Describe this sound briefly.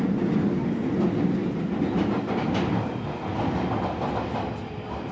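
London Underground 1995 stock Northern Line train running through the tunnel, a steady loud rumble heard from inside the carriage, with a few clicks of the wheels over the rails.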